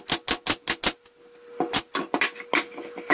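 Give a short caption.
Light wooden clicks and knocks as small wooden box pieces are handled and set down on a wooden tabletop.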